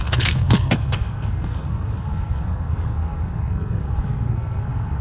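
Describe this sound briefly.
Night insects trill steadily and high-pitched, with a few short breaks.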